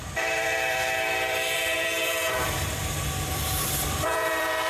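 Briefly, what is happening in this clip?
Diesel freight train locomotive approaching and passing.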